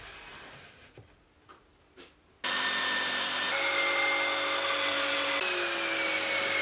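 Soft handling of wooden parts, then a belt sander, clamped upside down as a bench sander, running steadily with a whine as a plywood piece is pressed against the belt. It starts abruptly about two and a half seconds in, and its pitch sags slightly near the end.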